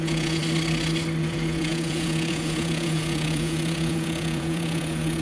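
Metal lathe running steadily, its motor and gearing giving a low, even hum. About a third of a second in a higher hiss joins it: the turning tool cutting the rough cast nose piece of a die grinder to true up its taper.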